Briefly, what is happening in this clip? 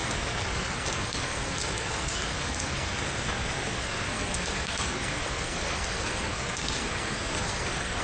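A steady, even outdoor hiss with scattered faint sharp ticks.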